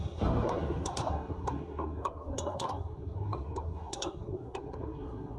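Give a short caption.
Ratchet wrench clicking in short runs as the bolts of an automatic transmission valve body are undone.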